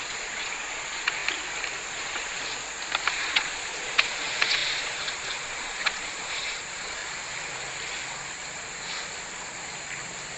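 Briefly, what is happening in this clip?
Steady high-pitched drone of insects over a soft outdoor hiss.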